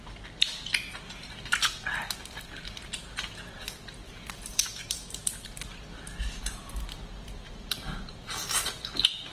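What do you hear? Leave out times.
Close-up eating of boiled crayfish: irregular crackles and clicks as the shells are cracked and peeled by hand, with sucking and chewing sounds at the mouth and a few longer, louder sucks.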